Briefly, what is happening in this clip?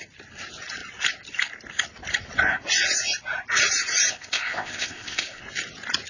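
A person slurping spicy, sauce-coated noodles off chopsticks, with wet chewing between.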